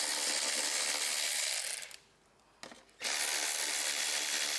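Cordless electric ratchet with a 7 mm socket spinning out factory screws, in two steady whirring runs. The first stops about two seconds in, and the second starts again just after three seconds, with a small click in the pause.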